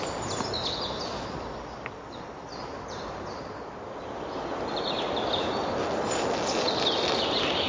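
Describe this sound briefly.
Songbirds singing in woodland.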